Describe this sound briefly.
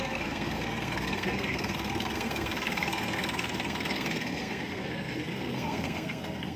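Massey Ferguson 241 tractor's three-cylinder diesel engine running steadily.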